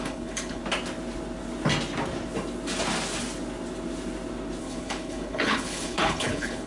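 Dishes being washed by hand in a kitchen sink: a few sharp knocks and clatters of dishware, the loudest about six seconds in, over a steady hum.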